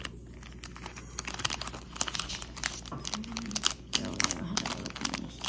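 Clear plastic bag of trading cards crinkling and crackling as it is handled and pulled open by hand, a dense run of quick, sharp crackles.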